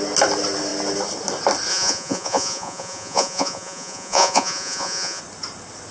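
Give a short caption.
Screwdriver driving screws into a solid pine drawer frame: scattered small clicks and ticks of the bit and screw turning.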